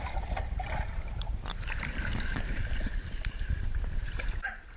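Muffled pool water heard from underwater as a dog swims: a dull low rumble with bubbling, sloshing and scattered sharp ticks. The rumble drops away shortly before the end.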